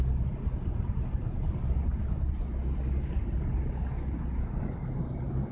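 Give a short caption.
Small motorboat running underway, its engine and the rush of water mixed with wind buffeting the microphone in an uneven low rumble.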